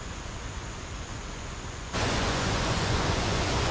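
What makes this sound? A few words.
waterfall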